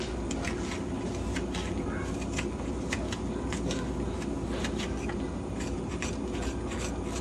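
Short, irregular scraping clicks of a thin metal blade gouging the flesh out of a cut eggplant section, hollowing it for stuffing.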